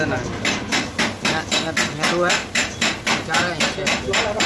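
A hammer striking steadily in a fast, even rhythm of about four blows a second, starting about half a second in.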